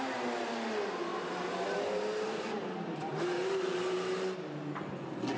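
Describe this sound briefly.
Jeep Cherokee's engine revving hard as it races a dirt course, its pitch climbing and dropping several times as the driver gets on and off the throttle.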